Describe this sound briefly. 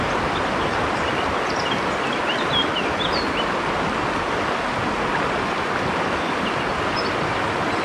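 A river's water rushing steadily, with faint, short high chirps now and then.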